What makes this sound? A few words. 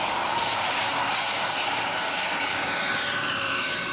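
model helicopter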